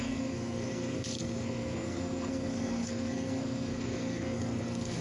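Steady machine hum from kitchen equipment, a motor or fan holding a constant low tone, with one sharp click near the end.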